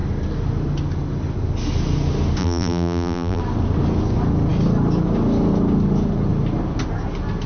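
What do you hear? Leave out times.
Caterpillar C9 diesel engine of a Neoplan AN459 articulated transit bus heard from inside the cabin, running under load as the bus pulls along. Its pitch rises and falls as it accelerates and the automatic transmission shifts.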